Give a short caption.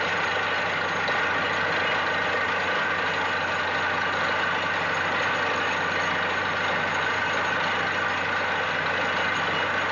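Truck-mounted borewell drilling rig running steadily, its engine and air compressor driving the drill while water and rock cuttings are blown up out of the bore. A loud, even machine din with a steady high whine running through it.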